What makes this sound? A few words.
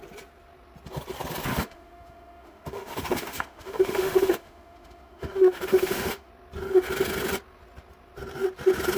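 hand saw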